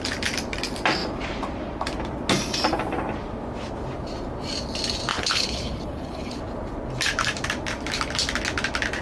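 Aerosol spray cans in use: short hisses of spray adhesive, then a quick run of rattling clicks in the last two seconds as a can is shaken and its mixing ball knocks inside.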